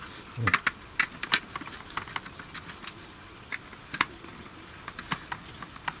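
Irregular small clicks and ticks of a screwdriver working out the screws that hold a circuit board inside a Fluke 1652 multifunction tester.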